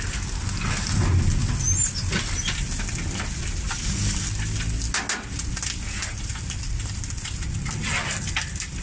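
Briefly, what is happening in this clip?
Meat frying on a flat steel taco griddle, a steady sizzle with many quick sharp clicks and scrapes as a metal blade chops and turns it against the griddle.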